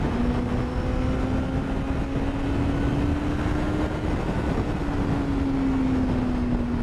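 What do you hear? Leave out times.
2005 Yamaha YZF-R6's 600 cc inline-four engine running at a steady freeway cruise in third gear.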